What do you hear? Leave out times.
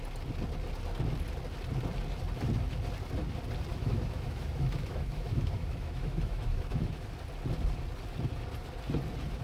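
Heavy rain falling on a car's roof and windshield, heard inside the cabin: a dense, uneven patter of drops over a steady low rumble.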